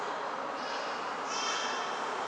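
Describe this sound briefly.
Steady hiss and rumble of road traffic passing on a dual carriageway below, with no single vehicle standing out.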